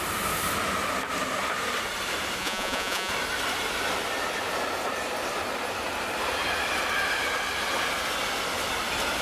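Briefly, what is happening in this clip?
Electric-hauled freight train passing close, wagon wheels clattering over the rail joints with a steady rushing and wavering high-pitched wheel squeal.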